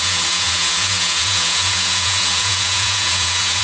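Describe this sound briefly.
Portable drill spinning a rubber-cone sanding disc against the top edge of a cylinder bore in a Willys L134 engine block, cutting the chamfer. It runs steadily.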